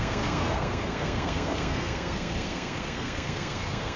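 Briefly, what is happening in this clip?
Storm ambience at sea: a steady wash of noise with a low rumble underneath, swelling briefly a couple of times.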